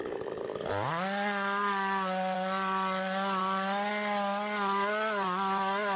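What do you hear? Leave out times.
Two-stroke petrol chainsaw cutting into a large tree trunk.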